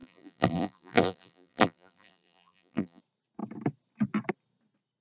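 A series of about nine sharp, irregular knocks, the last three quickly one after another, then they stop.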